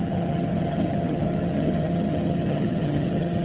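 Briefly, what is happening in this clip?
Kubota DC70 rice combine harvester running steadily under load as it cuts and threshes lodged rice: a constant, loud engine hum with a faint whine from the machinery above it.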